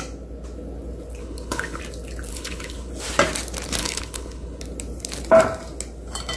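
Boiling water poured in a stream over fish cakes in a stainless mesh strainer, splashing and draining through into a glass bowl beneath. A few light knocks come through it, the loudest about five seconds in, around when the pour stops.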